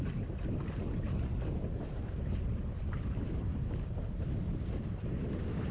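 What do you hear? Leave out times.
Steady wind buffeting the microphone, with the sea's waves washing behind it.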